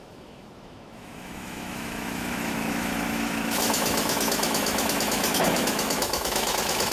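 Pneumatic rock drill hammering into stone, a rapid, steady, machine-gun-like chatter. It swells in after a quiet start and is at full strength from about three and a half seconds in.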